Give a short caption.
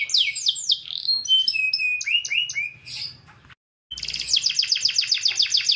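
Domestic canary singing long, very fast rolling trills, high-pitched.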